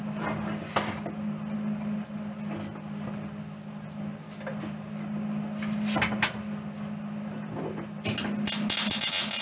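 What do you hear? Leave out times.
Arc welding on the steel floor brace of a 1985 Ford Ranger cab. The arc crackles in bursts: two short tacks.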